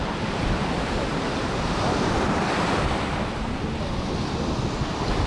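Surf washing onto a sandy beach in a steady wash that swells and eases, with wind on the microphone.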